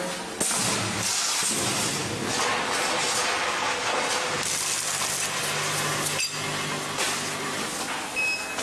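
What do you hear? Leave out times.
Vertical form-fill-seal packaging machine running while bagging popcorn.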